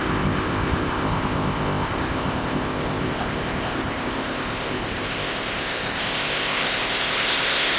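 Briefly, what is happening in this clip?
Traffic on a wet road: a Scania Citywide 12LF city bus drives up and passes, its engine running under a steady hiss of tyres on wet asphalt, with cars following.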